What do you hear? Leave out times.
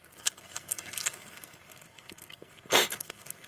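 Dry leaf litter and soil rustling and crackling under a hand as it sets eggs down in a ground nest.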